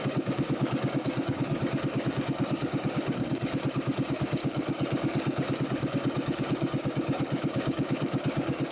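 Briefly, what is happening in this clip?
The engine of a motorized outrigger fishing boat running steadily under way, loud and close, with fast, even firing pulses.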